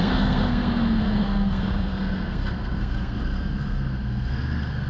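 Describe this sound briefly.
Turbocharged snowmobile engine of a 2008 Polaris Dragon Turbo, under way on a groomed trail.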